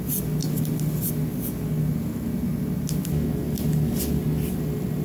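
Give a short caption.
Light, sharp clicks from a Samsung Gear S3 smartwatch being worked by hand, about a dozen at irregular spacing, over a steady low hum.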